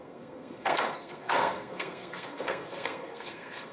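A classroom door opening as someone comes in: a clatter about a second in, a loud knock about half a second later, then a string of lighter knocks and taps.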